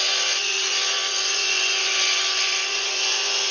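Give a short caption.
Table saw running and cutting a groove along a wooden board: a steady high motor-and-blade hum under a dense cutting noise.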